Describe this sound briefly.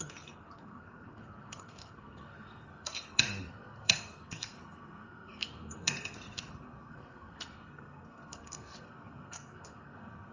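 Spoon and fork clinking and scraping against a plate in scattered sharp clicks.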